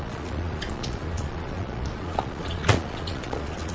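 Boiled crawfish being peeled by hand: faint shell crackles and wet squishes, with a sharper crack about three seconds in.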